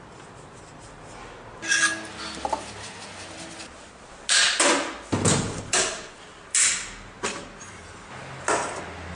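Sharp metallic clicks and clanks from the door and latch of a sheet-metal electric heat-treating furnace being worked open, about eight strong ones in quick succession, then lighter rattling near the end.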